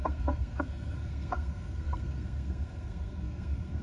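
Broody silkie hens on a nest of eggs giving short clucks, about five in the first two seconds, over a low steady rumble.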